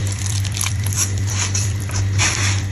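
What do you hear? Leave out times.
A hand kneading flour and water into dough in a steel bowl.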